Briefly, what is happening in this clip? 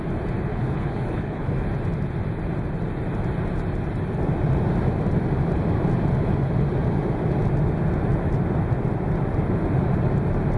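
Inside the cabin of a BMW Z4 at high Autobahn speed.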